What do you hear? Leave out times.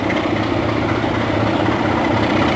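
Diesel locomotive engine running as a train of coaches rolls past, with wheel and rail noise.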